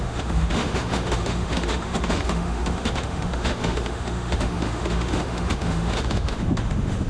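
Mini excavator's diesel engine running steadily while the bucket scrapes and digs at the dirt, with frequent short knocks and clatter.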